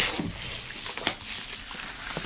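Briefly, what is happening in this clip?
Plastic shrink wrap being torn and peeled off a cardboard box, crinkling on and off with several sharp ripping sounds.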